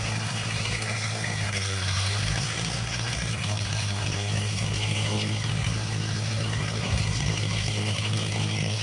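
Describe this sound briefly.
Ford 8N tractor's four-cylinder gasoline engine running steadily at low throttle as the tractor drives, growing louder as it comes close.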